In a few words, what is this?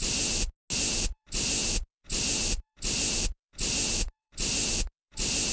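spray bottle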